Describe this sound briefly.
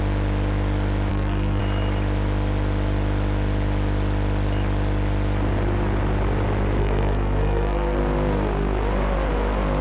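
Eachine Racer 250 Pro quadcopter's brushless motors running steadily, armed and idling with the craft on the ground.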